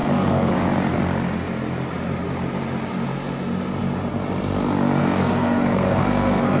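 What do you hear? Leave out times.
A pack of quarter midget race cars running flat out.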